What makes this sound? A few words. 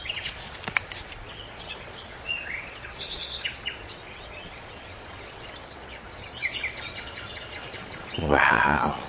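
nature ambience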